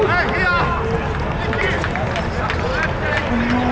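Voices around an outdoor soccer match: scattered shouts and calls with sideline chatter, including a short held call near the end, over a steady low outdoor rumble.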